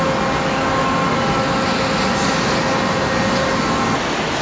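Steady factory-floor machinery noise with a faint steady whine in it, and near the end a short car horn toot.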